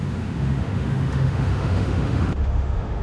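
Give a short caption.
Outdoor street noise: a steady low rumble with a haze of road sound and no clear single event.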